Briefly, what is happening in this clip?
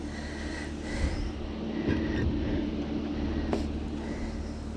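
Concrete cinder blocks knocking and scraping as they are handled and set in place.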